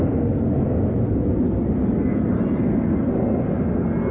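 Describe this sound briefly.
Steady jet roar from Blue Impulse's Kawasaki T-4 jet trainers climbing away after takeoff, a loud rumble heard from the runway end.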